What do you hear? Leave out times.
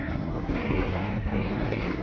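Wind buffeting a bike-mounted GoPro's microphone while riding at race speed, a steady heavy rumble.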